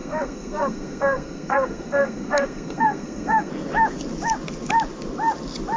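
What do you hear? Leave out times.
Russian hound giving voice on a hare's trail.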